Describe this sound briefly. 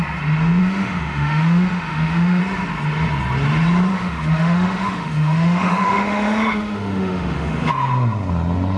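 Pickup truck engine revved hard for a burnout.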